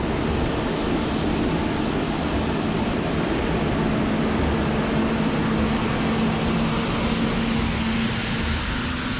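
Steady rush of wind and road noise on a moving cyclist's camera microphone amid city traffic, with a low steady hum underneath that fades out near the end.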